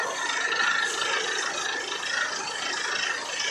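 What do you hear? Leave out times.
Borewell drilling rig running, a steady continuous mechanical noise with a wavering higher whine over it.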